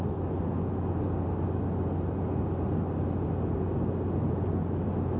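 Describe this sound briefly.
Steady cabin noise of a CRJ700 airliner in cruise.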